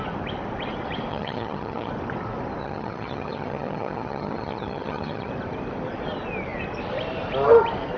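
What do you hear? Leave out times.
Outdoor ambience at a Canada goose nest, with birds chirping.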